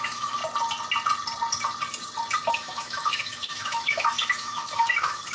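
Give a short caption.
Water trickling and dripping steadily from bowl to bowl of a small tiered ceramic tabletop fountain: a continuous patter of small drips.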